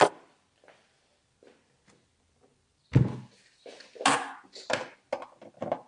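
Handling noise of a wireless microphone receiver being plugged into the input jack on the back of a Tribit portable speaker: a short click, a louder thump about two and a half seconds in, then a few lighter clicks and knocks.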